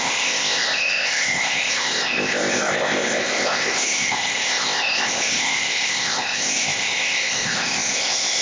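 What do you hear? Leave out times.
Electric drill running with a bit boring a row of holes through a pine board, its motor whine dipping briefly in pitch several times as the bit bites into the wood.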